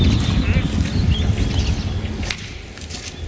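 Wind rumbling on the microphone in open country, with faint, distant, wavering animal calls. A single sharp click comes about two-thirds of the way through, and after it the rumble drops to a quieter level.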